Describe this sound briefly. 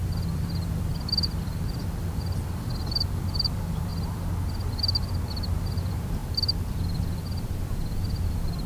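Small birds chirping in short, high notes at irregular intervals over a steady low hum.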